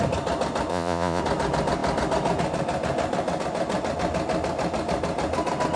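CNY E960 computerised embroidery machine stitching a design at its 650 speed setting: a rapid, even rhythm of needle strokes over a steady motor hum.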